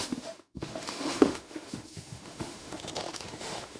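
Cardboard packaging and a plastic bag rustling and crinkling as a shipping box is opened and its contents handled, with one sharp tap a little under one and a half seconds in.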